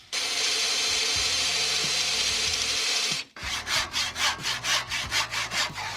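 Electric drill boring into wood, a steady whirr lasting about three seconds. After a brief pause, a hand saw cuts wood in quick back-and-forth strokes, about four a second.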